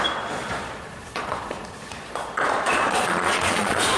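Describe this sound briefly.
Table tennis ball clicking off the bats and the table during a doubles rally.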